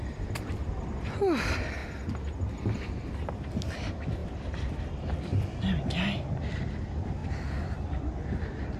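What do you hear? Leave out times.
Outdoor ambience while walking across a wooden footbridge: a steady low rumble, faint footsteps on the boards and distant voices of passers-by.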